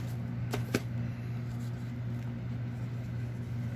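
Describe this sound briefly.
Paper pages being handled, lifted and smoothed flat by hand over a steady low hum.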